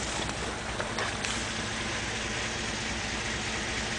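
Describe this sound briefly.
Truck engine running steadily at idle, a low hum under an even hiss.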